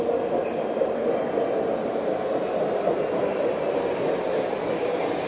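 Baltimore Metro Subway train running in along the rails as it pulls into the station: a steady, even noise with no sharp events.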